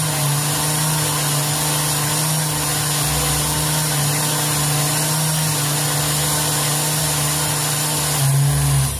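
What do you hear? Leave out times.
Countertop blender motor running steadily as it blends a mango and Yakult ice-cream mixture.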